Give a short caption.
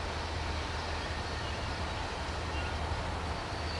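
Distant diesel locomotives, an EMD SD40-2 and a GE C40-8W, working as they approach: a steady low engine drone under an even hiss of noise.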